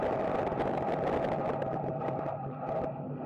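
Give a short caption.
Small-block Chevy V8 of a dirt-track street stock car at racing speed, heard from inside the cockpit.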